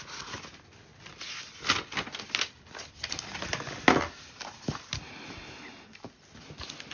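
Paper chart rustling under a clear plastic course plotter and a spiral notepad as they are slid and moved across it, with irregular scrapes and a few sharp clicks, the loudest about one and a half and three and a half seconds in.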